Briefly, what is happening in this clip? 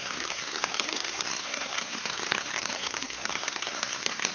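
Steady rain falling, with many individual drops ticking close by through it.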